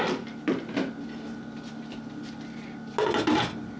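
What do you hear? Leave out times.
Glass pan lid with a metal rim being handled and set down on a nonstick frying pan.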